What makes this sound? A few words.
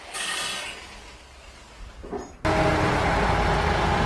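car engine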